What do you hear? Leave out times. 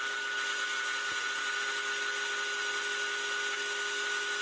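Router motor running at full speed with a steady high whine as its two-flute bit mills aluminum angle.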